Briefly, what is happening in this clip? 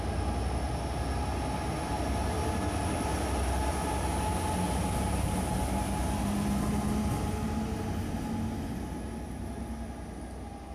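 GBRf Class 66 diesel locomotive running light, its two-stroke EMD V12 engine running under load as it pulls slowly through the station.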